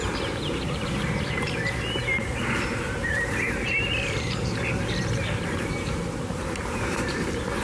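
Birds singing: a scatter of short whistled chirps and twittering phrases, over a low rumble with a hum that comes and goes.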